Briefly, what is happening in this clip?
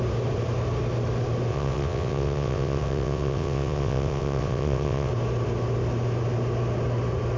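Loud, steady cockpit noise of a US Air Force A-10 Thunderbolt II with its turbofan engines running: a deep, unchanging hum under an even hiss.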